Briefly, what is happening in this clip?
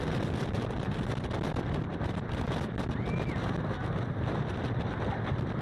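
El Toro wooden roller coaster train running at speed over its wooden track: a loud, steady rumble with wind rushing over the microphone.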